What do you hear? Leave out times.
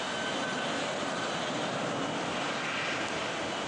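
Boeing 747-400 jet engines at takeoff thrust: a loud, steady rush of jet noise through the takeoff roll and liftoff, slowly fading as the aircraft climbs away.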